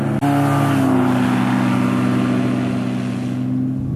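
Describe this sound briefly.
Paratrike engine and propeller droning as the trike flies low past.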